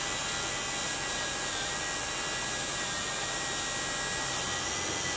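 Fun-Fly-Stick's small battery-driven motor running, a faint steady hum and hiss with a thin high whine, while the hand-held Van de Graaff generator drives the Z-spinner.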